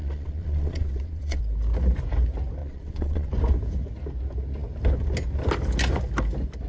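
Off-road vehicle crawling slowly over a rocky trail: a steady low engine rumble with scattered clicks and rattles.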